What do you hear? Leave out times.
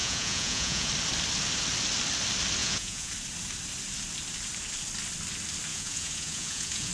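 Hailstorm.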